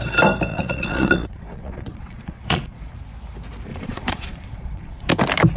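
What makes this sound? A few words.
metal tubes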